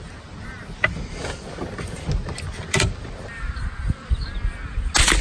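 .22 rifle shots: two sharp cracks, about two and a half and four and a half seconds in, the second followed by a short echo.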